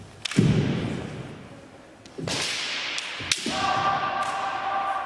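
Kendo sparring: bamboo shinai clacking sharply against each other and the armour several times, mixed with the fencers' kiai shouts, one of them held as a long steady yell through the second half.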